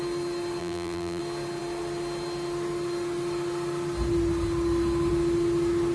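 A steady hum that glides up in pitch as it starts and then holds one note. A low rumble joins it about four seconds in.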